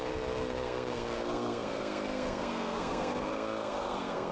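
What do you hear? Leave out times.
Snow bike engine revving up and down in pitch as it rides.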